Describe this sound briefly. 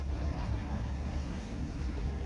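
MIG welder arc crackling steadily as a bead is laid on a metal frame, over a steady low hum.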